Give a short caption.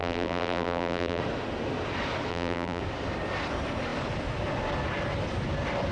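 Spirit Airlines Airbus A320-family jet taking off: its twin turbofan engines at takeoff thrust, a steady loud roar through the takeoff roll and lift-off.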